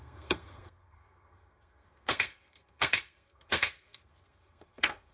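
Cordless brad nailer firing nails into wood: several sharp shots, the loudest three less than a second apart in the middle.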